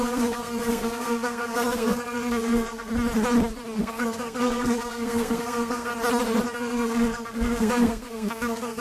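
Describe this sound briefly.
Fly buzzing: a steady, low wingbeat hum with many overtones and a slight waver in pitch.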